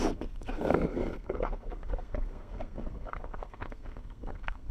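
Close-miked eating of thick hotpot pork large intestine: a loud wet bite and slurp in the first second or so, then irregular wet chewing and smacking.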